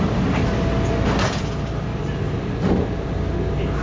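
Bombardier metro car's automatic sliding doors closing, with a knock about one and a half seconds in and a louder thud about a second and a half later as they shut, over the train's steady hum.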